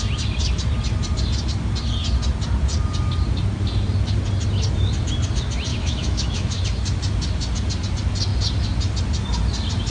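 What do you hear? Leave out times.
House wrens' rapid, high ticking chatter in irregular spells, over a steady low rumble.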